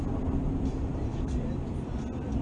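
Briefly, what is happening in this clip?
Car engine and road noise heard from inside the cabin while driving: a steady low rumble with a faint hum.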